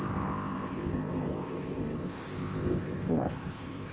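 Wind buffeting the microphone of a camera carried on a moving bicycle, a loud, steady rushing noise.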